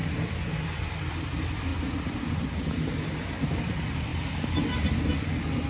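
Steady low rumble of road traffic on a snow-covered road, with wind on the microphone.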